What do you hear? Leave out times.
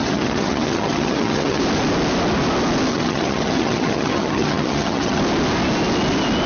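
Dense barrage of fireworks shells bursting without pause, so loud that the recording is overloaded into a steady, distorted crackling din with no single bang standing out.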